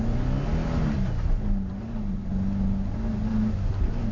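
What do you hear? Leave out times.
Turbocharged VW Baja Beetle engine, heard loud from inside the cabin, revving up and down over and over as the car is driven hard over rough offroad ground.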